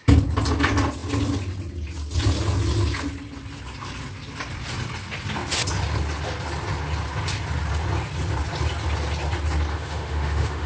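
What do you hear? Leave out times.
A quick irregular run of light knocks and flaps.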